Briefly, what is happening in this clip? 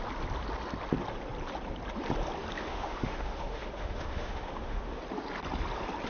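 Water rushing and splashing along the hull of a small sailboat moving under sail through choppy water, a steady wash with faint scattered ticks.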